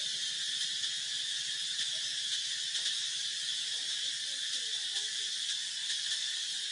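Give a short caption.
Steady, high-pitched chorus of insects, an unbroken shrill drone, with faint short wavering calls scattered underneath it.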